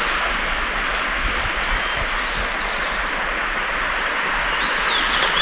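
Steady outdoor background noise, with a few faint, high bird chirps a couple of seconds in and again near the end.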